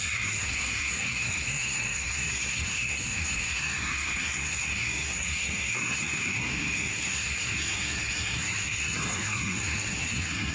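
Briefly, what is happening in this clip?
Diesel-driven shaking table running steadily, a continuous mechanical drone with water washing across the riffled deck.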